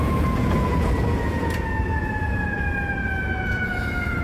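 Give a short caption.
Steady low rumble of the bus running.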